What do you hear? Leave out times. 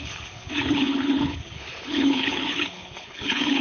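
Water buffalo being hand-milked.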